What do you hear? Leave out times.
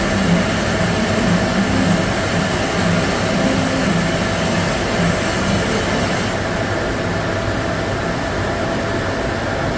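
Steady background hum and hiss with two faint, thin whining tones.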